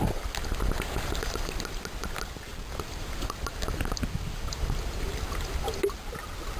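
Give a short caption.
Water gurgling and sloshing around a camera held underwater, muffled as heard below the surface.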